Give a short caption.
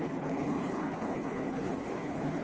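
Madrid Metro series 5000 train running out of the station into the tunnel: a loud, steady running rumble with a thin high whine held throughout.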